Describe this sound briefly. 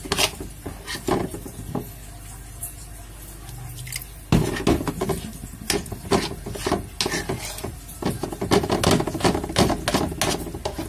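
Metal spoon stirring and beating thick flour-and-margarine batter in a glass bowl, with frequent clicks and scrapes of the spoon against the glass.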